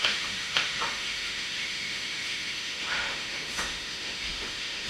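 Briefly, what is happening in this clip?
Cutlets frying in a pan: a steady sizzle with scattered crackles and pops that slowly dies down.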